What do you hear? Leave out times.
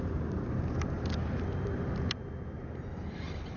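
HPI Mini Recon electric RC truck running on asphalt, its motor and gears whining up in pitch as it accelerates in several runs.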